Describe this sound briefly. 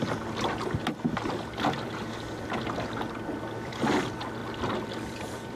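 Small sailboat under way: water splashing and lapping against the hull, with several sharp knocks from gear aboard over a steady low hum.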